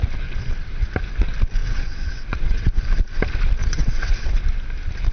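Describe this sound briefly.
Mountain bike ridden down a dirt singletrack, heard from a camera on the bike or rider: a steady low rumble of wind and tyre vibration with frequent sharp clicks and knocks as the bike rattles over bumps, and a faint steady high whine.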